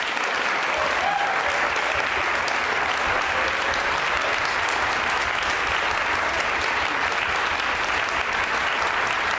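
Audience applauding: clapping breaks out suddenly out of silence, fills in within about half a second and then holds steady and full.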